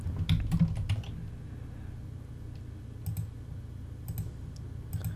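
Computer keyboard keys and mouse buttons clicking: a quick cluster of taps in the first second or so, then double clicks spaced about a second apart, over a faint steady low hum.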